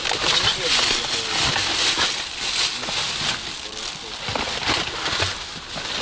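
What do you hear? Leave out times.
Plastic bags and paper rustling and crinkling as gloved hands rummage through rubbish in a dumpster, with scattered sharp crackles.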